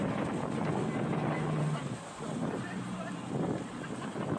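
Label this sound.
motorboat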